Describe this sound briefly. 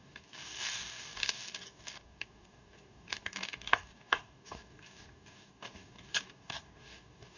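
Kitchen handling sounds.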